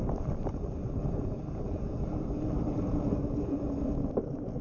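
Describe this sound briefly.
Wind rumble on the microphone of a camera mounted on a mountain bike's handlebar, mixed with the knobby tyre rolling over a rough dirt track, with scattered small knocks and clicks from the moving bike.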